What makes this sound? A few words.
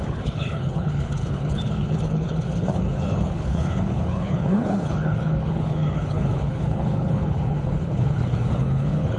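car horn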